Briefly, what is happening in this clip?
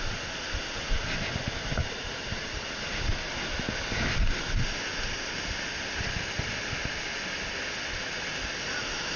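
Steady rushing of a small waterfall and mountain stream.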